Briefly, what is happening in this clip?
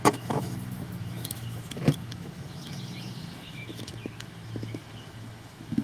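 Small metallic clicks and scrapes of a screwdriver tip against the steel parts of an M1 carbine trigger housing, coming at irregular moments, as the magazine release is worked onto the housing over its spring-loaded plunger.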